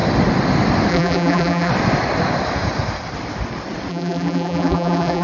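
Storm surf breaking on a pebble beach: a steady rush of heavy waves, with wind on the microphone. It swells in the first half, eases briefly past the middle, then builds again.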